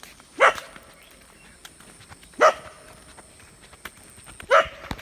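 A dog barking three single times, about two seconds apart.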